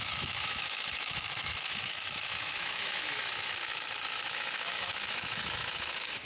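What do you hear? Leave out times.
Rain-gun sprinkler throwing its water jet, the spray coming in rapid even pulses.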